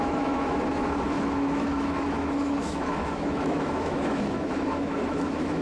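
Streetcar running, heard from inside the passenger car: a steady rumble with a continuous low hum.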